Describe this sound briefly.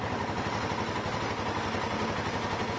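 Motorcycle engine idling steadily.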